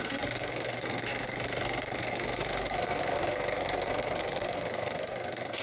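Steady, rapid mechanical clattering with a whir over it. It fades in just after the start and fades out near the end, with one sharp click shortly before it dies away.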